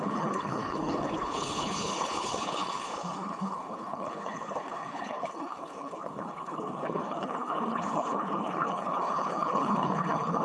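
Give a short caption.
Scuba regulator breathing heard underwater.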